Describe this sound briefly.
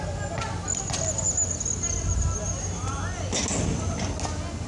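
A basketball being dribbled and shot on an outdoor court: irregular sharp bounces, sometimes in quick runs.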